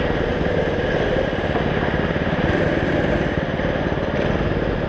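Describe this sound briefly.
Racing kart engine running hard, heard from the driver's seat, its pitch rising and falling with the throttle.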